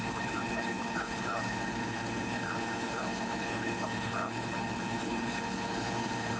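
Cabin sound of a Fokker 70's rear-mounted Rolls-Royce Tay turbofans at climb power just after takeoff: a steady, loud drone with several steady whining tones over it.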